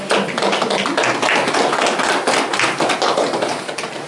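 A small group of people clapping their hands in applause, a dense run of irregular claps.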